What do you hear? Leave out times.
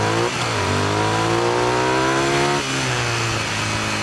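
Motorcycle engine at speed, heard from a fork-mounted camera, revving hard through the gears: its pitch climbs and drops back at each upshift, several times, over a steady rush of wind and road noise.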